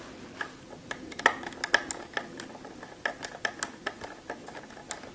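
Small screwdriver driving a tiny screw into the plastic housing of a SimpliSafe base station to fasten its cellular module: scattered faint, irregular clicks and scratches of the tip on the screw and plastic.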